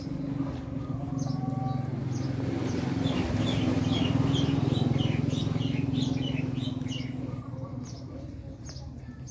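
Small birds chirping over and over in short, quick, downward-sliding notes. Under them a low steady hum swells and fades over the first eight seconds or so and is the loudest sound.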